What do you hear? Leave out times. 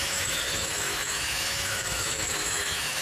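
Angle grinder with a 115 mm toothed steel rasp disc (ROTAREX Black Mamba R2/115+) grinding and milling wood.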